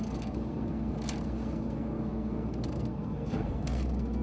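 Fishing boat's engine running with a steady low hum, with a few brief hisses now and then.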